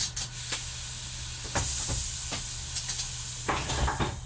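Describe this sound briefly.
Y1 diesel railcar standing with its engine idling in a steady low hum.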